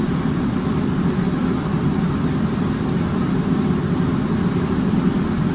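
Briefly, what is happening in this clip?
A steady, unchanging low mechanical drone.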